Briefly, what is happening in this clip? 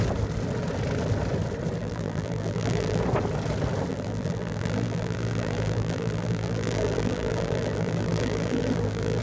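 A small engine running steadily at an even, low speed throughout, with a constant hiss over it.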